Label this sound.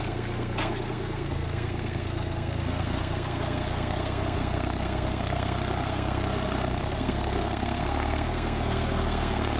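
tractor engine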